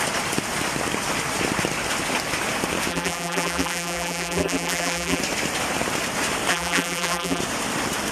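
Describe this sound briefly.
Hailstones and heavy rain falling on the ground: a dense, steady hiss of countless small impacts.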